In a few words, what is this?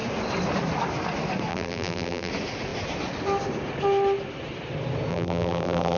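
train horn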